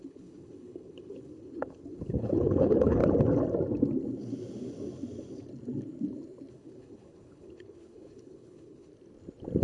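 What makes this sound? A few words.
scuba regulator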